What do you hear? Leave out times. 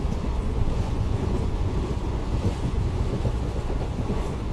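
Indian Railways ICF passenger coach running at speed, heard from its open doorway: a steady rumble of wheels and bogies on the track, with clattering and a few sharper knocks scattered through it.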